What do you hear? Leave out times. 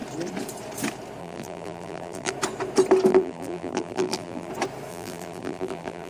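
Irregular metallic clicks and clanks of a steel rail clamp being fitted and adjusted on a rail, with a steady engine running underneath and workers' voices at times.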